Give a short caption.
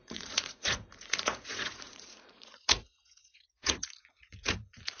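Hands squeezing, pressing and stretching a big lump of glossy slime mixed with foam beads, making rapid, irregular sticky crackling and popping.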